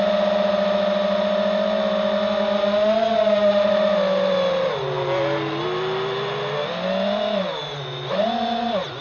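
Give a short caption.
FPV quadcopter's electric motors whining at a steady pitch.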